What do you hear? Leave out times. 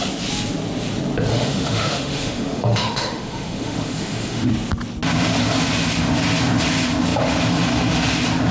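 Green beans and minced meat sizzling in a wok while a metal spatula stirs and scrapes them, with frequent clicks of metal on the pan.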